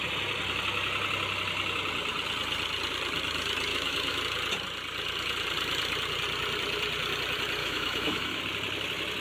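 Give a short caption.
Al-Ghazi farm tractor's diesel engine running steadily under load as it hauls a trolley heaped with sugarcane, growing steadily louder as it draws near.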